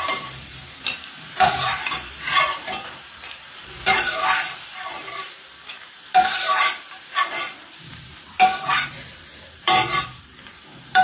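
Steel ladle scooping fried peanuts out of hot oil in a kadai and tipping them into a steel bowl: short scrapes and ringing metal clinks about once a second, over a faint sizzle of the oil.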